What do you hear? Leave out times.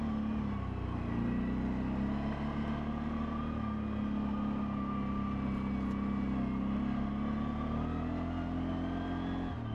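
CFMOTO CForce 800 V2 ATV's V-twin engine running under load, its note dropping and climbing back several times as the throttle is eased off and opened again.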